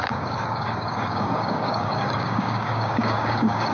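A dog mouthing and knocking a plastic boat bumper as it lies down with it in the grass: one sharp knock about a quarter second in, then a few soft, low knocks near the end.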